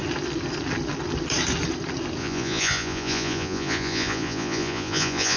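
A thick vegetable curry simmering with a steady bubbling in a steel pot, while a metal spoon stirs it and clinks against the pot a few times: about one and a half and three seconds in, and twice near the end.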